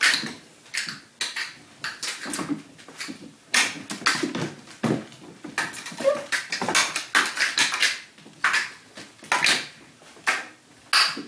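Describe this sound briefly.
Kittens jumping, landing and scampering on a hardwood floor: irregular sharp thuds and taps.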